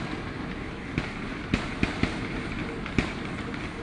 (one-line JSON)
{"title": "左營區菜公里, Kaohsiung City - in the Park", "date": "2014-06-15 18:33:00", "description": "in the Park, Birdsong, Traditional temple festivals, Fireworks sound, Traffic Sound\nSony PCM D50+ Soundman OKM II", "latitude": "22.67", "longitude": "120.31", "altitude": "9", "timezone": "Asia/Taipei"}